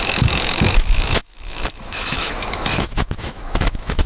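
A steady rushing noise with a few low thumps, cut off suddenly after about a second and a half, then a run of irregular sharp clicks and knocks.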